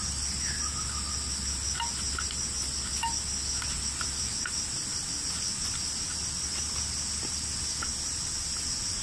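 Steady high-pitched insect chorus, with a few light clicks as a bamboo stick is handled and fitted against a wooden plank.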